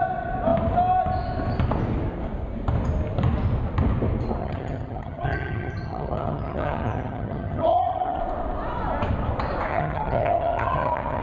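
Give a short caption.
A basketball bouncing on a hardwood gym floor as it is dribbled up the court, with players and spectators calling out in a large gym.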